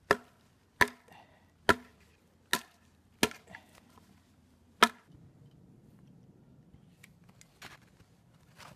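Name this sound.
saw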